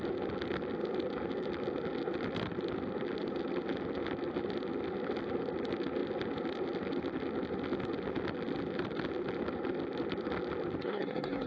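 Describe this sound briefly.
Steady rush of wind on the microphone of a bicycle-mounted camera, mixed with tyre and road noise from road bikes riding in a group at around 35 to 39 km/h.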